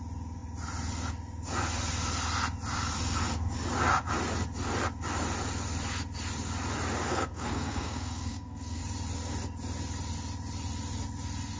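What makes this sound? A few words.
airbrush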